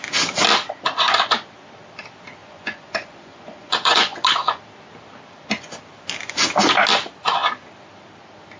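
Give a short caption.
Soldering iron tip scraping and tapping on the solder joints of a small surface-mount circuit board, as the joints are touched up and excess solder is taken off.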